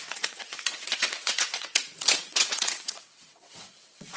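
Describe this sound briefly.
Crinkling and rustling of something handled close to the microphone, in dense irregular crackles.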